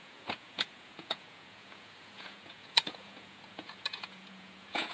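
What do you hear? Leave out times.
Light scattered clicks and rattles from handling a Browning X-Bolt bolt-action rifle on a shooting bench.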